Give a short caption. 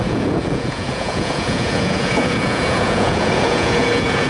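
Class 390 Pendolino electric train running past along the platform.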